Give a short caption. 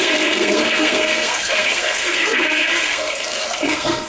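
Hands working soap into a lather with a run of wet clicks.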